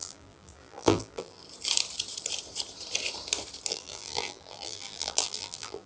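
A folded paper instruction leaflet being unfolded and handled, crinkling and rustling for a few seconds. This follows a single sharp knock about a second in.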